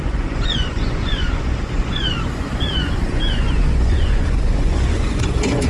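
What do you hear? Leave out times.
UK level crossing's audible warning alarm sounding at its reduced night-mode volume.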